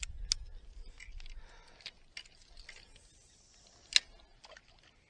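Small clicks and rattles of fishing tackle being handled, with one sharp click about four seconds in. A low rumble of handling on the microphone fills the first couple of seconds.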